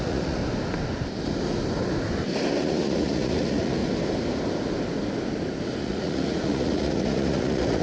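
Ocean surf breaking and washing up the sand, a dense continuous rush that swells louder near the end. Wind buffets the microphone with a low rumble.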